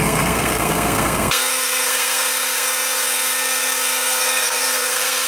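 Mercedes GLK 350's 3.5-litre V6 idling with the hood open. About one and a half seconds in, the low rumble cuts off suddenly, leaving a steady whine over a hiss.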